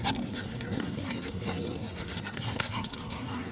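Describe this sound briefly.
A Saint Bernard and a black-and-white dog play-wrestling at close range.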